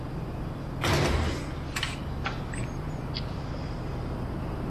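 A single wooden knock about a second in as the wooden stabilizer frame is shifted on the work table, followed by a few faint light clicks, over a low steady hum.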